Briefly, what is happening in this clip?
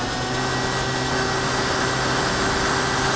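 Electric motor and propeller of a radio-controlled model plane, heard from its onboard camera.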